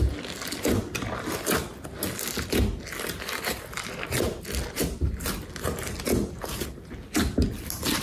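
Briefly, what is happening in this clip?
Glossy slime being kneaded, stretched and folded by hand in a glass dish, giving a steady run of quick, irregular sticky clicks and crackles.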